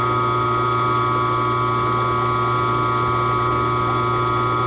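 Benchtop mill-drill running, its 3/8-inch end mill slowly cutting a square-thread auger groove into metal barstock: a loud, steady motor whine of several high held tones over a low hum.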